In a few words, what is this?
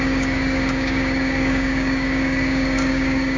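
truck engine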